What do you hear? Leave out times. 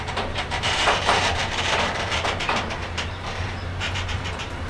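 A train rolling past on the track, its wheels clicking over the rail joints.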